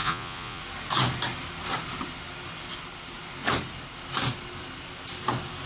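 Drum unit of a Toshiba e-STUDIO 2303A/2309A photocopier being slid into its slot by hand: a string of irregular plastic clicks and knocks as it seats. The two loudest knocks come about a second and a half and four seconds in.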